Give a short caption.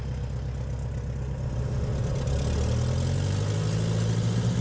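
Pitts S-1S aerobatic biplane's four-cylinder Lycoming engine and propeller running at low power on the ground.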